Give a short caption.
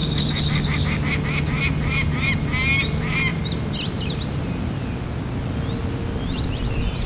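Outdoor chorus of many small wild animals calling, with rapid chirps and trills over a low steady hum.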